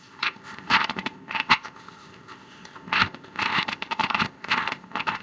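Hard plastic scraping and clattering as a moulded plastic diesel-heater air diverter is handled and turned over, in a series of short scrapes.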